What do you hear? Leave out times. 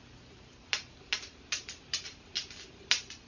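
Pump-action makeup setting spray bottle misting the face.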